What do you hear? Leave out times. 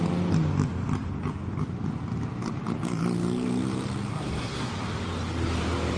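Hillclimb race car engine accelerating hard, its pitch rising and falling again and again through gear changes.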